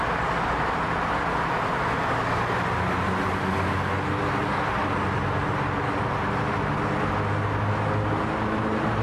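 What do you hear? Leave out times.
Steady car engine and road noise.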